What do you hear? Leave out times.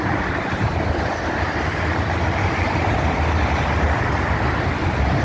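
Steady freeway traffic noise from vehicles passing on the I-5.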